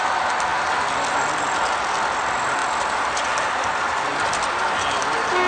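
O-gauge three-rail model passenger train rolling past at close range: a steady running noise from its wheels and motors on the track. Near the end a steady pitched tone with overtones comes in.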